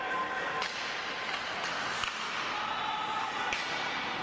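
Ice hockey game noise in a rink: a steady hiss of play and spectators, broken by about four sharp clacks of sticks, puck or boards.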